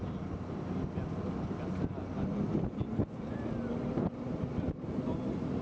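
Rigid inflatable boat under way at speed: its engine runs with a steady low drone and wind rushes over the microphone. The hull knocks on the waves now and then.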